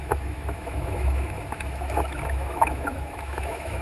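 Small waves lapping and splashing irregularly against the bow of a moving canoe, over a steady low rumble of wind on the microphone.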